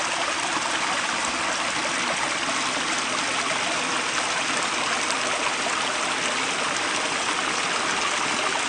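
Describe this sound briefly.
Small waterfall splashing steadily over rocks: a continuous rush of running water.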